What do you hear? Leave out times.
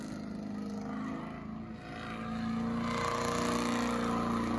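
A car spinning donuts: its engine revs high and drops in repeated surges while the tires squeal and screech on the asphalt, loudest in several waves through the stretch.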